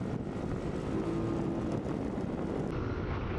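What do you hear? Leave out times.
Steady wind rumble and vehicle running noise on a GoPro camera's microphone while on the move.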